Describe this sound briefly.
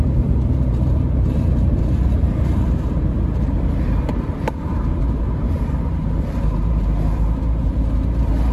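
Car engine and road noise while driving on a mountain highway: a steady low rumble with a constant engine hum.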